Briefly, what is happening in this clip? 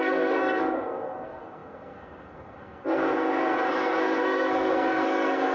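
Norfolk Southern GE ES44AC locomotive's air horn sounding a chord for a road crossing.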